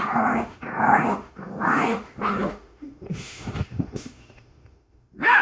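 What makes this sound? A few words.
dog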